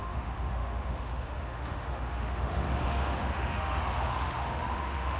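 Mack medium-duty truck's Cummins 6.7-litre diesel idling with a steady low rumble, with a faint even whine alongside.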